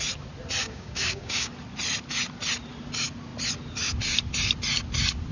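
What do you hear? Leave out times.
Aerosol can of Slick Products shine-and-protectant spray being sprayed.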